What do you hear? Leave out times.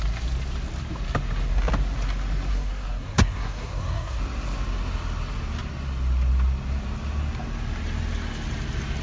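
A 4x4 driving slowly over a rough dirt trail: a low engine and drivetrain rumble that rises and falls.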